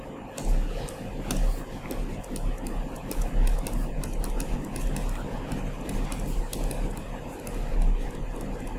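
Stylus tapping and scratching on a tablet screen during handwriting: a run of light, irregular clicks that starts about half a second in, with a low rumble underneath.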